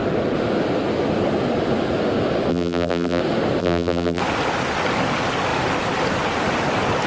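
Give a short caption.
A mountain stream swollen by typhoon rain rushing over rocks: a loud, steady wash of water.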